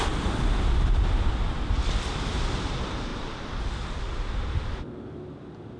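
Steady rushing wind-and-surf noise with a heavy low rumble. It cuts off abruptly about four and a half seconds in, leaving a much quieter room tone.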